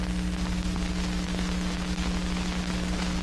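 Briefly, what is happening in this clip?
Hiss and scattered crackle from an old archival film transfer over a steady mains hum.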